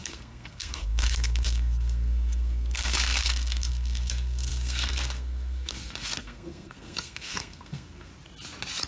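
A foil Yu-Gi-Oh booster pack wrapper is torn open and crinkled, and trading cards rustle and click as they are handled. Under it a steady low hum runs from about a second in and stops a little before the middle.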